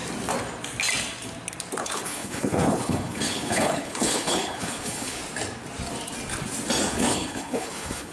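Irregular knocks, clicks and clinks of the plastic and metal parts of a table-top electric cloth cutter being handled and set down on a hard floor; the cutter itself is not running.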